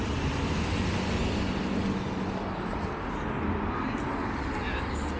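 City street traffic noise: a steady mix of passing vehicles with a constant low engine hum, and faint voices in the background.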